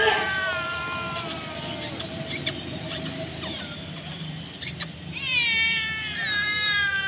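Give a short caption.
Hungry street cat meowing: two long, drawn-out meows that fall in pitch.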